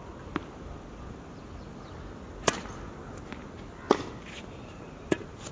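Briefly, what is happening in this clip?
Tennis balls struck by rackets and bouncing on a hard court during a rally.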